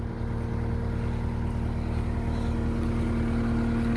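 Caterpillar 242D skid steer's diesel engine running at a steady pitch, growing slightly louder over the few seconds.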